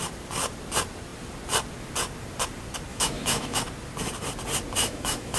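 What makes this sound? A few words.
pencil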